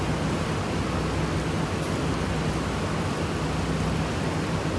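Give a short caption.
Steady rain hiss with a faint low hum underneath.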